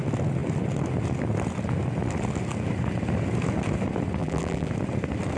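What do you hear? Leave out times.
Steady wind rushing over the microphone of a moving vehicle, with its engine running underneath and no change in speed.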